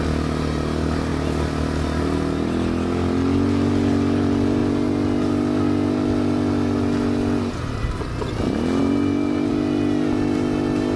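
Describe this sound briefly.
ATV engine running at a steady held throttle, its pitch dropping and climbing again as the throttle is eased off and reopened.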